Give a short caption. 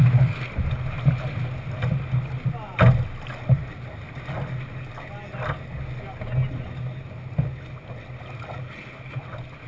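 Wind buffeting the microphone and water rushing along the hull of a Thistle dinghy under sail, a steady rumbling wash that swells and eases, with a few sharp knocks.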